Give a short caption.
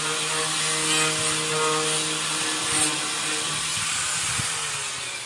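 Corded electric power tool running steadily as it scrubs rust off the tricycle's metal sidecar frame, with a constant motor hum under a harsh scraping hiss.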